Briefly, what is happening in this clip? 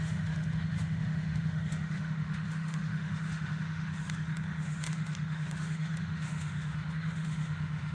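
John Deere tractor's diesel engine running steadily under load while planting cotton, a low hum that slowly fades as the tractor pulls away across the field.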